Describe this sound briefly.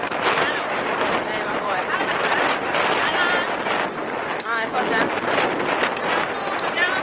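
Wind rushing over the microphone of a camera carried on a moving road bicycle, a steady loud roar, with faint speech beneath it.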